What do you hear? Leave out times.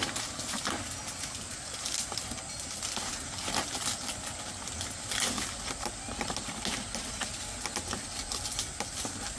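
Large fan-palm leaves rustling and scraping as they are handled and moved, with scattered light knocks and clicks.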